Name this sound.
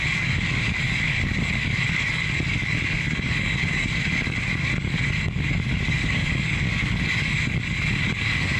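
sled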